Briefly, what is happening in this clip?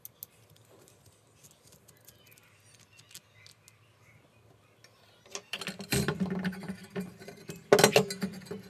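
Metal parts of a drill stand being handled and fitted together.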